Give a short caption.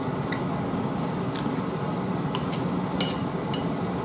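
Metal fork clicking against a plate while scooping up food.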